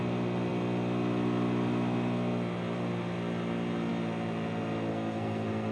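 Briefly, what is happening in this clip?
Suzuki GSX-S150's single-cylinder four-stroke engine running steadily at cruising speed, heard from the rider's seat with wind noise on the microphone.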